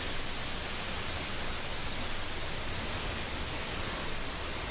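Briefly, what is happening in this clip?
Loud, steady rush of a waterfall plunging into a gorge.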